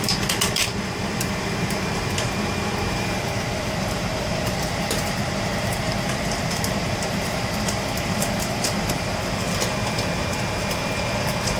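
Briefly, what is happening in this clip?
Handheld can opener worked on a can of tomato sauce.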